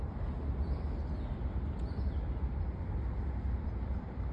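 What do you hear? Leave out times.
Wind buffeting the microphone as a steady low rumble over an outdoor hiss.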